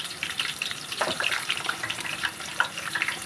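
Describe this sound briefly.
Vegetables sizzling in hot oil in a metal wok, stirred with a metal spatula that scrapes and knocks against the pan.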